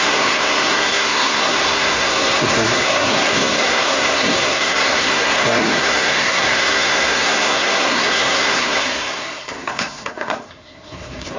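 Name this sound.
hair dryer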